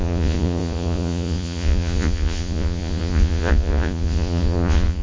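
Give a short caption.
Wind buffeting an action camera's microphone over the rumble of a mountain bike rolling fast down a rocky dirt trail, with a few sharp clicks and knocks from the bike.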